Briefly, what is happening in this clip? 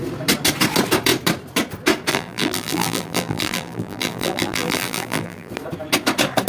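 Glossy ceramic wall tile being tapped rapidly by hand to bed it into the adhesive: a quick, irregular run of sharp taps on the hard tile face, in clusters with brief pauses.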